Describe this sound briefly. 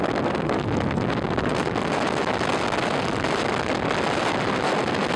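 Strong hurricane wind buffeting the microphone, a loud steady rushing noise with no let-up, with heavy surf breaking on the beach underneath.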